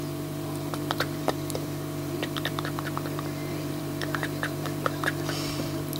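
A snack being chewed close to the microphone: scattered small crunchy clicks, clustered about half a second in and again near the end, over a steady low hum.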